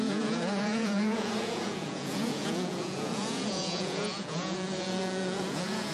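Several 65 cc two-stroke motocross bike engines racing, revving up and down with overlapping pitches that rise and fall.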